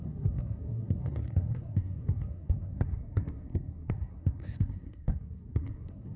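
A steady series of short, sharp knocks or taps, about three a second, over a faint low rumble.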